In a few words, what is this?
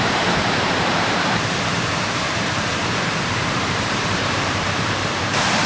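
fountain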